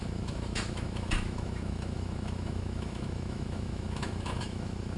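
A few faint, scattered clicks and light taps of metal parts being handled in a rail buggy's engine bay, over a steady low background hum.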